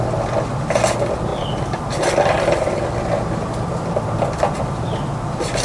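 Light plastic clatters and scrapes now and then, about four times, as a kitten paws at a ball-in-track cat scratcher toy. A few faint, short high chirps from a bird.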